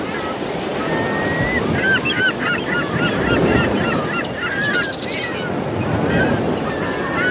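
A flock of birds calling: many short, overlapping honking calls from about one and a half seconds in, over a steady low rushing background.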